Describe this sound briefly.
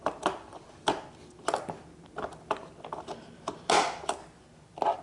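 Hands fitting a round mop pad onto the plastic underside of an Ecovacs Deebot T20 robot vacuum: a string of light, irregular taps and handling clicks.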